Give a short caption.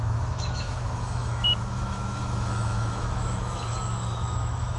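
Wind rumbling on the microphone.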